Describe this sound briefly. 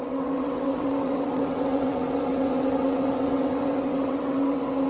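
DEC RA81 hard disk drive finishing its spin-up.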